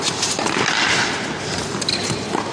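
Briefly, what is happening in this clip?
Tennis rally on an indoor hard court.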